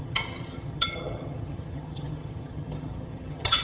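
Two light ringing clinks of a small ceramic bowl, about half a second apart, as gremolata is sprinkled from it, then a quick clatter near the end as the bowl is set down, over a low steady hum.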